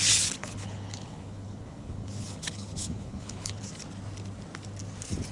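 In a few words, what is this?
rustling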